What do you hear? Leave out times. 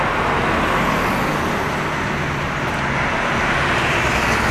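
City street traffic.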